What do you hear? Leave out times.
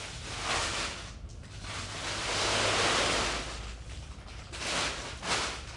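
A pile of gold-wrapped fortune cookies crinkling and rattling as hands scoop and push them together.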